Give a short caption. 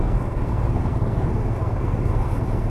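Royal Enfield motorcycle engine running at a steady cruise on the move, with wind and road noise. The engine note rises and falls slightly now and then.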